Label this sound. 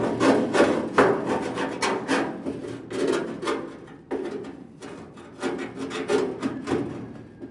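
hand scraping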